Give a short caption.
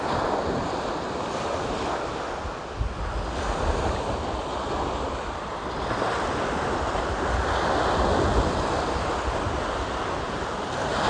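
Sea surf breaking and washing up the shore, surging louder and softer as each wave comes in, with wind buffeting the microphone.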